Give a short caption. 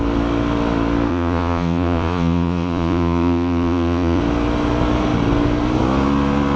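Motocross bike engine running, revved up and down again and again so that its pitch keeps rising and falling over a steady low rumble.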